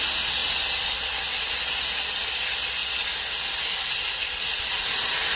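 Marinated chicken pieces sizzling in a wok of piping-hot vegetable oil over a charcoal fire: a steady, loud hiss as the chicken and marinade hit the oil.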